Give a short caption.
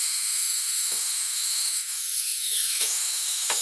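Electric circular saw cutting through teak boards, a mostly high-pitched, noisy cut.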